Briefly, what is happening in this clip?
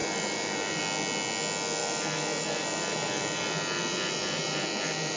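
Handheld mains-powered vibrating engraver buzzing steadily as its tip etches into an acrylic sheet; the tip is driven straight from the 50 Hz mains, so moving it too fast makes the line skip.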